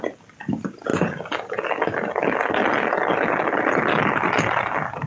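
Rain falling and splashing on a wet concrete veranda: a few taps and knocks, then a steady dense hiss of water from about one and a half seconds in that cuts off suddenly near the end.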